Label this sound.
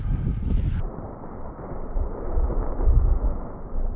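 shotgun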